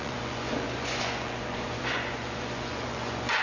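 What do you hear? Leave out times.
Handling noises: a series of short knocks and rustles.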